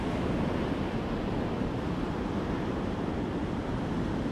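Ocean surf breaking and washing over shoreline rocks, a steady rushing wash of water.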